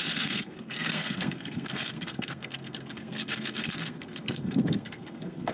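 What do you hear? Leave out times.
Small electric oil transfer pump running with a steady high whine while it pumps gearbox oil back into the gearbox.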